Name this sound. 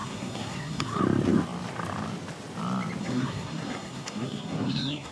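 bison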